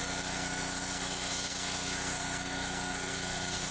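Pressure washer jet hissing against the house wall, swelling and fading a few times, over a steady machine hum.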